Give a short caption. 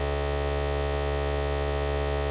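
A steady, unchanging hum made of several constant tones, strongest low down, with no other sound.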